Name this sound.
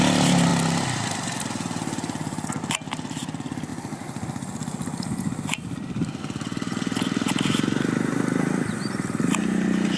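ATV engine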